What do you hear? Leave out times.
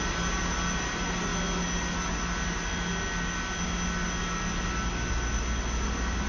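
Steady drone of running machinery in a cruise ship's engine-room spaces: a strong low hum under a wash of mechanical noise, with a steady high whine over it.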